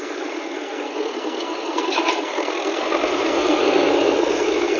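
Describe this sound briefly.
JCB backhoe loader's diesel engine running hard, its deep note swelling in three spells as the front loader bucket pushes into broken stone, with sharp knocks and scraping of rock against the steel bucket.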